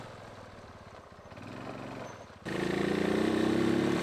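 Small 250 cc Chinese quad bike engine running as the ATV is ridden along a gravel track. The engine note is fairly quiet at first, then about two and a half seconds in it jumps suddenly louder and fuller.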